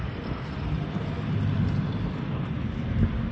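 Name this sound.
engine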